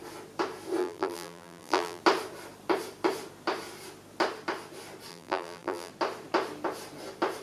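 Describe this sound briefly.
Chalk writing Chinese characters on a chalkboard.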